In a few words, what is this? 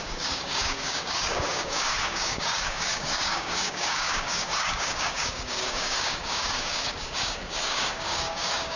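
chalkboard eraser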